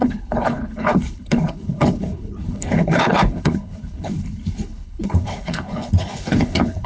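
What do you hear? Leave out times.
Hands working at car interior trim and dash cam wiring: irregular rubbing and scraping with many light knocks and clicks.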